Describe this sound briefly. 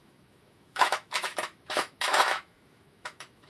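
Small metal parts being handled and set down on a workbench: a series of short, irregular clicks and clinks, grouped in little clusters.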